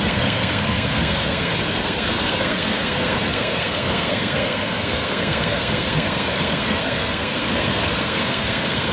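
Steady rushing of a wide waterfall in high flow, pouring in a broad curtain over a rock ledge into a pool below, with an even, unchanging hiss and rumble.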